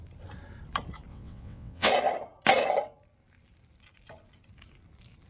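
Cast-iron double pie iron clanking and scraping against a steel campfire grate as it is turned over and opened, with a light knock and then two loud clanks a little past the middle.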